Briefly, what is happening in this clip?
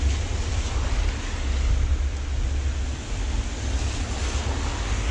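Wind rumbling on a GoPro's microphone over a steady hiss of rain on a street.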